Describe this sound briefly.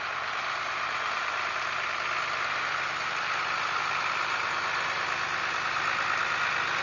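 Tractor engine running steadily under load while ploughing.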